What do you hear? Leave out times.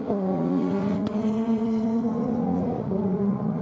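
Subaru Impreza WRX STI rally car's turbocharged flat-four engine revving hard, its pitch climbing and dropping again and again with gear changes and lifts.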